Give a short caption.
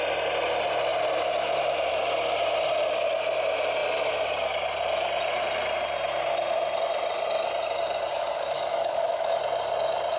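Radio-controlled hydraulic wheel loader running with a boulder on its forks, its motor and hydraulic pump giving a steady whine.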